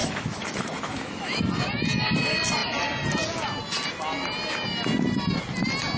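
Voices of softball players and onlookers calling out and chattering across the field, with several high-pitched calls overlapping in the middle.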